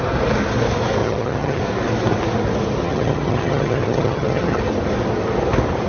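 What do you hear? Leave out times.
A field of V8 Supercars racing past one after another down the front straight, their V8 engines making one loud, unbroken din.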